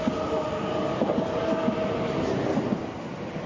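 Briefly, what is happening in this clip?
A JR West Shirasagi limited-express electric train (681/683 series) pulls out past the platform: wheels clatter over the rail joints and the electric drive whines.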